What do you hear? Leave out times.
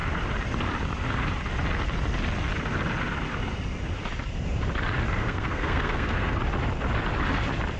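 Canyon Strive enduro mountain bike descending a dirt and rocky trail at speed: wind buffeting the handlebar-mounted camera's microphone, with tyres rolling over dirt and loose rock and the bike rattling.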